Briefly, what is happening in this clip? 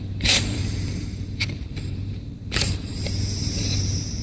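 A few sharp light clicks and scrapes of the plastic and metal parts of an opened DVD drive being handled, spaced irregularly.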